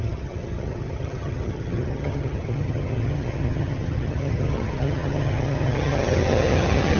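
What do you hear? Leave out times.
Road traffic passing along the street, a steady hum of car engines and tyres.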